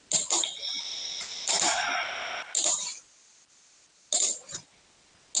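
Computer mouse clicking: five quick pairs of clicks spread over a few seconds, with a faint steady hiss and high tone for about two seconds near the start.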